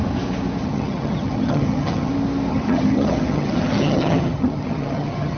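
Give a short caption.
Volvo crawler excavator's diesel engine running steadily under load as it climbs onto a low-bed truck, with a few metallic squeaks and knocks from the machine.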